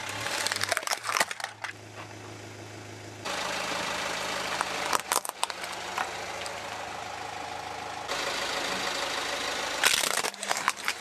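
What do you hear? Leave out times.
Plastic toy vehicles cracking and snapping as a car tyre rolls over and crushes them, several separate crushes, over a car engine idling.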